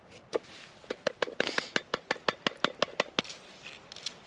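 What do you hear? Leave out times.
A quick run of sharp taps.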